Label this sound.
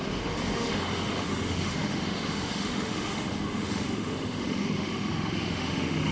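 vehicle engine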